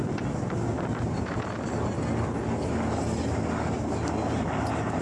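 Steady low drone of a ferry's engines under way, with wind buffeting the microphone.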